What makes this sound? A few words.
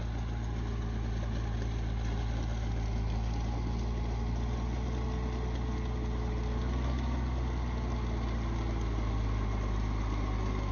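truck engine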